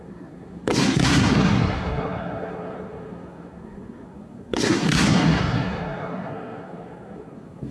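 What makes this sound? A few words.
fireworks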